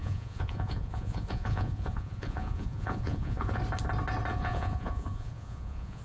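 Bronze propeller hub scraping and clicking on the steel shaft taper as it is twisted back and forth by hand, lapping the fit of the propeller to the shaft. There is a short squeak about three and a half seconds in.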